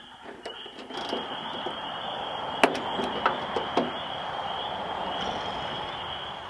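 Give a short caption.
Scattered sharp metallic clicks of a ratchet and 8mm socket working a rusted third-brake-light nut on a bare steel trunk lid.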